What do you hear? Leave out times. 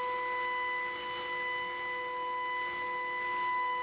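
Spindle of a Lee Hyun multi wood machine, a slab-flattening router, whining steadily at a high, even pitch as its surfacing bit takes a 2 mm roughing pass across a wood slab.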